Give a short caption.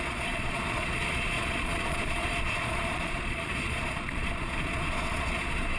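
Wind rushing over the microphone with road and engine noise from a vehicle moving through traffic. A low engine hum rises and falls.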